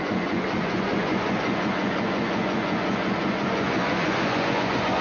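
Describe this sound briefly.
Nohab diesel locomotive's EMD two-stroke diesel engine running loud and steady, heard up close inside the engine room.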